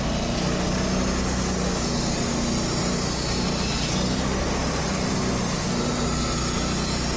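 Wood-Mizer LT40 Wide bandsaw mill running steadily under load as its band blade cuts through a white oak log.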